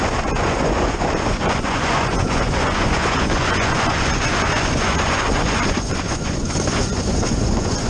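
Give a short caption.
Steady wind buffeting a windsurfer's action-camera microphone, mixed with water rushing and splashing past the moving windsurf board.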